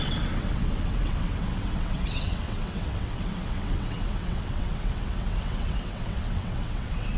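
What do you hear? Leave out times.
Small birds chirping.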